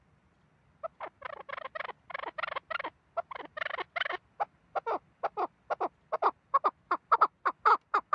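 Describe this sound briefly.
Chukar partridge calling.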